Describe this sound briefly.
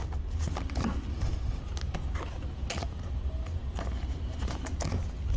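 Soft plastic card sleeves crinkling and trading cards rustling as cards are slid into the sleeves, in scattered short crackles and clicks over a low steady hum.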